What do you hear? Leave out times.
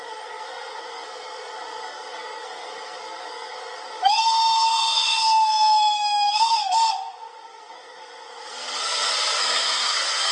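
Sound system of a gauge 1 BR 91 steam locomotive model, heard through its loudspeaker.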